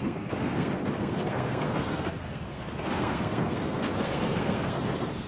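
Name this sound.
wind noise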